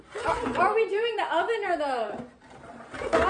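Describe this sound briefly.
Young voices chattering and exclaiming almost throughout, with a few short thunks.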